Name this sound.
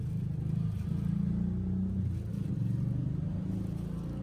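traffic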